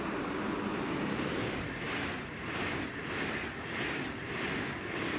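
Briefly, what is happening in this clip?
A BLS MUTZ double-deck electric train running away into the distance, its motor whine sinking slightly in pitch as it fades.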